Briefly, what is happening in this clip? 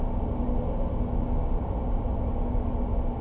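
Ram pickup truck heard from inside the cab while driving: steady engine and road noise at road speed with a faint hum.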